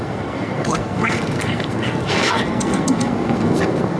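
A young golden retriever puppy making a few short, high squeaky whines and yips, with a louder, rougher one about halfway through.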